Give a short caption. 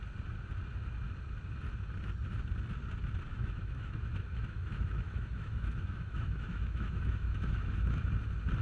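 Wind rushing over the microphone of a motorcycle-mounted camera at road speed, over the low, steady drone of the ride.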